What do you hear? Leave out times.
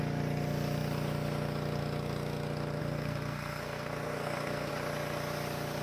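Pressure washer running and spraying water with a steady hiss.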